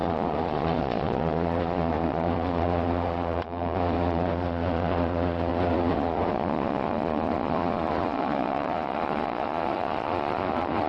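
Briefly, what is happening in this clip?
Iveco 480.10.21 city bus heard from inside the passenger cabin while under way, its engine and drivetrain running loudly and steadily.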